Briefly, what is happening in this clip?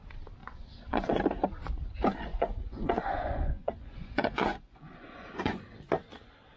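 Irregular knocks and clunks of steel upper control arms (A-frames) being handled and set against each other, about a dozen sharp hits spread unevenly with short quiet gaps.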